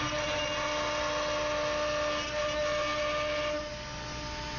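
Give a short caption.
ShopSabre PRO408 CNC router spindle running with its bit cutting through a wooden board: a steady whine of several tones over a hiss of cutting noise.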